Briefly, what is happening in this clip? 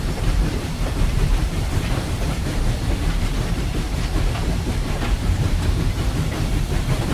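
Reading & Northern 425 steam locomotive and its train on the move: a steady low rumble of wheels on rail with a steam hiss.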